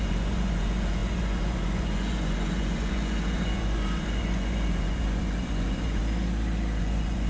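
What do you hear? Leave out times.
Kubota LX2610 compact tractor's diesel engine running steadily as the tractor drives forward with a pallet of concrete deck blocks on its forks.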